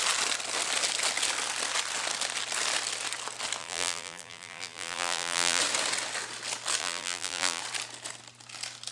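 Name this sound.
parchment paper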